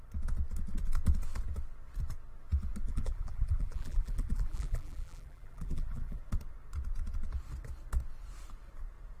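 Typing on a computer keyboard: an irregular run of key clicks as a line of code is entered.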